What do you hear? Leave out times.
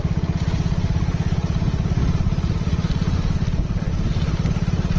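People talking over a steady low rumble of wind and road noise from a moving vehicle.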